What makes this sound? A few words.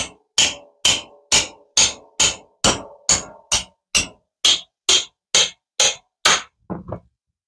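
hammer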